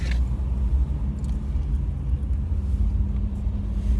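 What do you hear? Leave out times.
A car idling, heard from inside the cabin.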